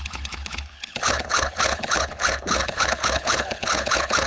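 Airsoft electric rifle, an ICS L85A2, firing a rapid string of shots, about seven a second, starting about a second in.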